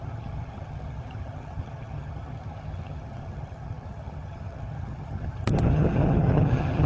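Soft, steady wind and water noise at a lake or sea shore. About five and a half seconds in there is a click, and then strong gusty wind buffets the microphone loudly over waves breaking on the shore.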